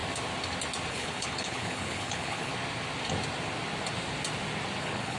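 Light, sharp clicks and ticks, about a dozen at uneven intervals and mostly in the first half, as bolts are handled and fitted by hand into the underside of the engine while installing an oil pan; a steady hiss underneath.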